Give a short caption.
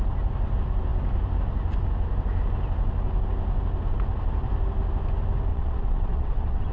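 Tow vehicle's engine idling, a steady low rumble heard from inside the cab.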